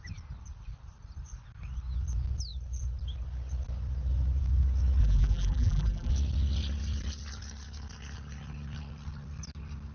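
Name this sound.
songbird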